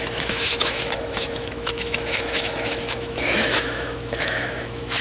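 Pokémon trading cards handled and slid against one another as they are sorted through: faint, irregular light clicks and rustles of card stock.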